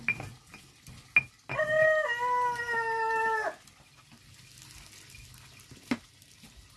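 A drawn-out animal call of about two seconds, held on one pitch, stepping down partway and falling off at the end. A few sharp knocks come before and after it, from knife chopping on a wooden board and a stone mortar and pestle.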